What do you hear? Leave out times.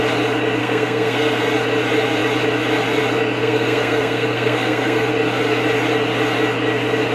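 Sound system of an SD80MAC model diesel locomotive playing a steady diesel idle, a constant low drone.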